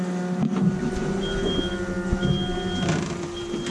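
Twin outboard motors idling with a steady hum. A thin high tone sounds briefly a few times over it.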